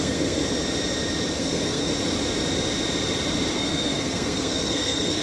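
Steady in-flight cabin noise of an Ilyushin Il-76, heard from a seat by the window: the four turbofan engines' drone and the rush of air, with a steady high whine over it.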